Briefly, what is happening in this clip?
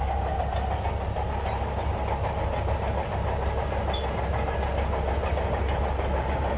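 Shantui crawler bulldozer's diesel engine running under load, with its steel tracks clanking as it pushes a heap of sand with the blade.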